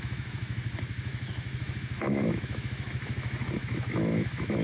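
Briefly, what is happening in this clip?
A steady, low, rapidly pulsing drone like a running motor.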